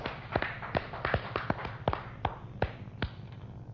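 Sparse handclaps from a few people, irregular and thinning out, stopping a little after three seconds in.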